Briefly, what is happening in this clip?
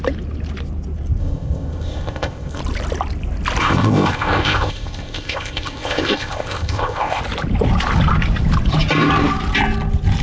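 Shallow river water sloshing and splashing around a wader's legs, with scattered knocks and clatters of handling over a steady low rumble.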